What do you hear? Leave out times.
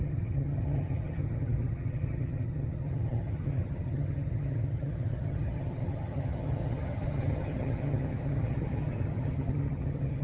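Steady low drone of a lorry's engine and tyres at motorway speed, heard from inside the cab.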